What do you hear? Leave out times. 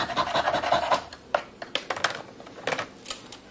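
Silver ring being cut and shaped by hand.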